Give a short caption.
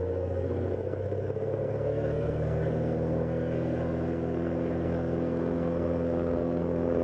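Bearhawk light aircraft's piston engine and propeller at full takeoff power.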